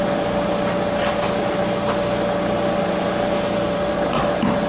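Steady electrical mains hum with a faint hiss, and three short, sharp sounds in quick succession near the end.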